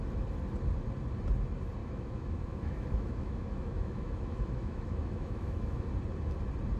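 Steady low rumble of a car on the move, heard from inside the cabin: engine and road noise with no sudden events.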